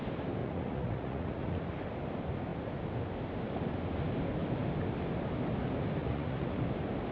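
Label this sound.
waterfall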